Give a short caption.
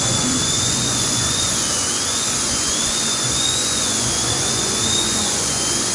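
High-speed dental drill whining at a high pitch that repeatedly dips and rises, over a steady hiss, while drilling into a tooth during root canal treatment.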